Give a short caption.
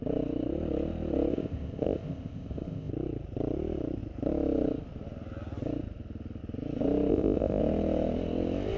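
Off-road motorcycle engine running under load, its revs rising and falling again and again, with clattering from the bike.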